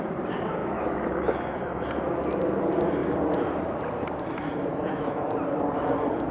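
Steady high-pitched buzzing of insects in the trees, swelling slightly midway, over a low, even background of outdoor noise.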